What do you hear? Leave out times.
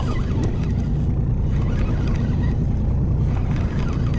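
2017 Evinrude E-TEC 90 hp outboard engine idling steadily with a low rumble, while a spinning reel is cranked to reel a hooked fish up from a vertical jig.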